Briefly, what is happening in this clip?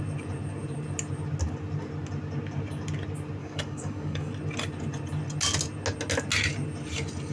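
Scattered small clicks and taps of tools and phone parts being handled during a phone repair.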